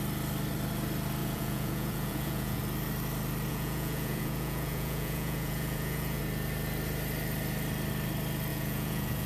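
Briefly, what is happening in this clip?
Canycom SC75 tracked concrete buggy's engine running steadily.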